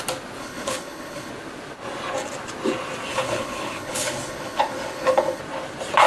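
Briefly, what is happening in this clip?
Insulated copper wire being drawn through a homemade wooden wire-stripping block on a tabletop: light scraping and rubbing, broken by sharp clicks and knocks.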